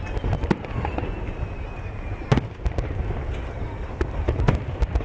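Aerial fireworks shells bursting: an irregular string of sharp bangs and cracks, the strongest near the start, about two and a half seconds in and near the end, over a continuous low rumble.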